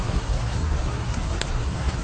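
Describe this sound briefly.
Steady rain with scattered sharp drop ticks over a deep, even rumble.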